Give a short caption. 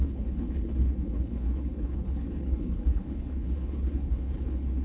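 Steady low rumble of a pickup truck driving along a street, heard from inside the cab.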